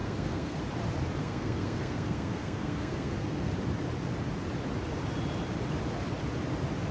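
Water rushing out through a dam's sluice gates and churning in the spillway channel: a steady, deep rush with no breaks.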